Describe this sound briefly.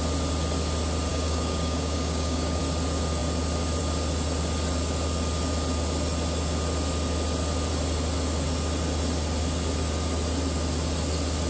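Truck-mounted water well drilling rig running steadily while drilling with the big down-the-hole air hammer. It makes a constant low engine drone with a thin steady whine above it.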